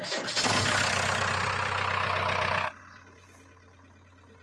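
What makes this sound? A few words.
backhoe engine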